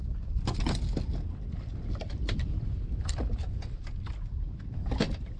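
Steady wind rumble on the microphone, with a scatter of sharp knocks and clicks as the fishing gear and catch are handled in the boat, and cloth brushing against the camera.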